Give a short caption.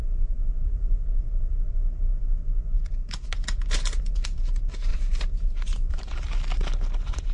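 A ferry's steady low engine and hull rumble.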